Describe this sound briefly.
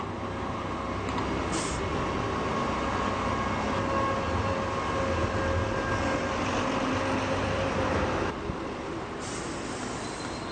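A rail vehicle running.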